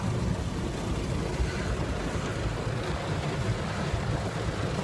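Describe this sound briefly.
Automatic car wash working over the car, heard muffled from inside the cabin: a steady low rumble of water spray and wash brushes.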